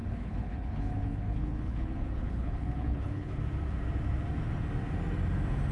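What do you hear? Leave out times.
Hino Blue Ribbon City Hybrid city bus (BJG-HU8JLFP) driving: a steady engine and drive note under road noise.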